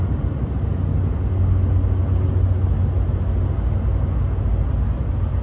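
Semi truck's diesel engine idling: a steady low hum with a rumbling undertone.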